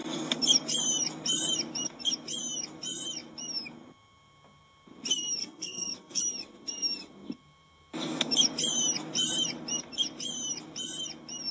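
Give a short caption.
Small rodent squeaking.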